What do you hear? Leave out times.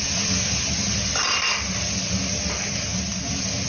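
Mudskippers sizzling steadily as they pan-fry in oil in a wok.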